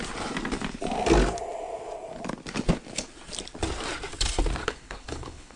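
Cardboard shipping box being handled as a boxed microphone is slid out of it and the empty box is lifted: scraping, rustling and crinkling of cardboard, with a sharp knock about two and a half seconds in.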